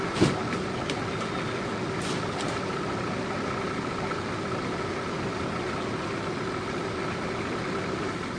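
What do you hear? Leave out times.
Bucket truck's engine idling steadily.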